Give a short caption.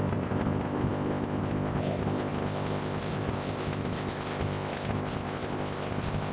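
Wind buffeting the microphone on a moving motorcycle, with the bike's engine and road noise underneath.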